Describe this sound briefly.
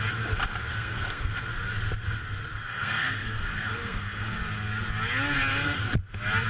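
Racing snowmobile's engine revving hard, its pitch climbing and falling over and over as the throttle is worked through the course, over a steady high whine.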